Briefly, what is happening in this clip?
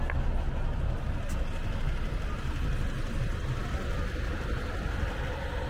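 Busy city street traffic: a steady rumble of engines and tyres.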